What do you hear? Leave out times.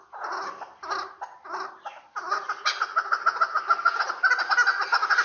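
Chukar partridges calling: a string of short clucking notes.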